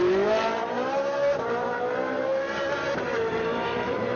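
Ferrari 458 Challenge Evo's naturally aspirated V8 accelerating hard away from a standing start. The revs climb through the first second or so, then hold with brief dips at gear changes.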